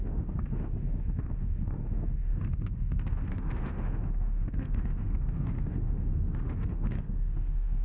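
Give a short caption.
Wind buffeting the microphone on the open deck of a moving ferry: a loud, steady low rumble with irregular gusts.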